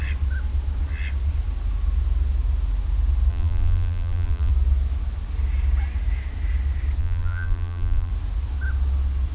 Dumfries, UK - whooper swan soundscape
whooper swan soundscape ... dummy head with binaural in the ear luhd mics to zoom ls14 ... bird calls from ... canada geese ... shoveler ... snipe ... teal ... wigeon ... mallard ... time edited unattended extended recording ...